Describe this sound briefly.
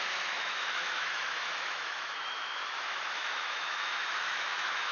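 RC model airplane's motor and propeller in flight, heard from a camera on the plane's nose: a steady high whine over loud rushing air.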